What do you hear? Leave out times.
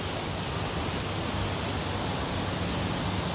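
Strong wind blowing across the microphone: a loud, steady rush with no let-up.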